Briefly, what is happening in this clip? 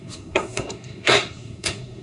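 Trading cards being handled and flicked through.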